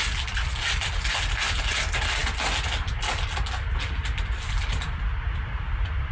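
Foil trading-card pack wrapper crinkling and tearing as it is ripped open and the cards pulled out, a dense run of crackles that stops about four and a half seconds in. A low steady hum runs underneath.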